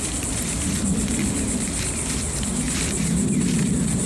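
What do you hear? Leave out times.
Footsteps and rustling in dry leaf and pine-needle litter, with scattered clicks, as a nylon poncho is handled and its corners staked to the ground. A steady high insect hiss runs underneath.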